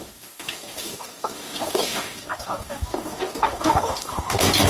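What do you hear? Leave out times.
Flock of 25-week-old brown pullets clucking continuously.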